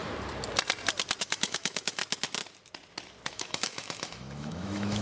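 Paintball markers firing in a rapid volley of sharp pops, about ten a second for two seconds, then a few scattered shots. A car engine runs beneath and rises in pitch near the end as it speeds up.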